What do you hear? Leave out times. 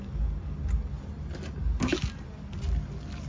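A few scattered clinks and knocks against a stainless-steel pot as herbs and prawns are put into it.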